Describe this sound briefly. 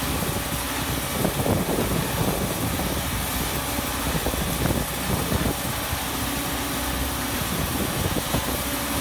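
Cat AP355F tracked asphalt paver working, its diesel engine running with a steady hum while a tipper truck feeds asphalt into its hopper. Uneven noisy surges come and go over the hum.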